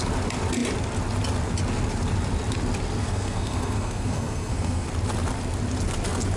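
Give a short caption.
Bicycle riding noise picked up by a bike-mounted action camera: a steady low rumble of wind and tyres on the road.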